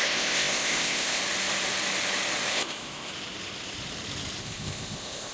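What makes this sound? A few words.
fountain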